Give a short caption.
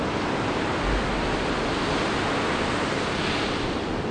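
Ocean surf breaking and washing up the beach, a continuous hiss of waves.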